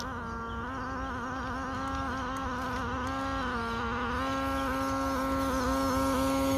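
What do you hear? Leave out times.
WPL C-14 RC truck's electric motor and drivetrain whining, the pitch stepping up and down with the throttle.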